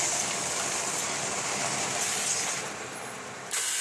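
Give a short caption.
Automatic fabric-roll press and plastic-wrapping machine running with a loud, steady hiss.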